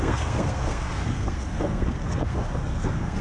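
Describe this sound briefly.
Wind buffeting the microphone of a camera riding on a moving cargo bike: a loud, steady low rumble.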